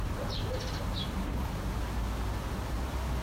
Foley, Village, Birds, Ruster
Bird, Birds, Distant, Nature, Ruster, Soundscape, Village